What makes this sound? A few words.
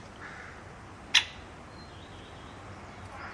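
woodpecker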